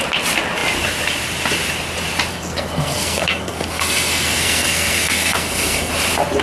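Sugar poured from a paper bag into a steel measuring cup: a soft, steady hiss through the second half, after a few light clicks.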